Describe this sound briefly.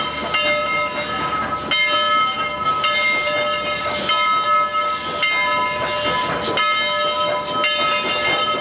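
Southern Railway 4501, a Baldwin-built 2-8-2 steam locomotive, blowing its steam whistle, a chord of several notes, in three blasts: a short one, a longer one, and a long final one.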